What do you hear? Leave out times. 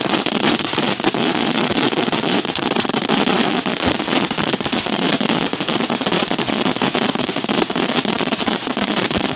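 Daytime aerial fireworks barrage.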